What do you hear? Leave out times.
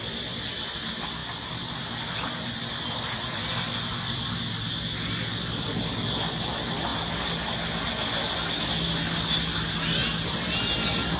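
Insects droning steadily at one high pitch.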